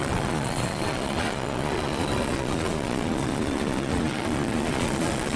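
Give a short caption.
Loud, steady rumbling and rattling noise like a train running on rails, which starts and cuts off suddenly.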